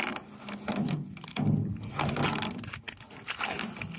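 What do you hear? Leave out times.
Masking tape being peeled off the painted steel door of a truck.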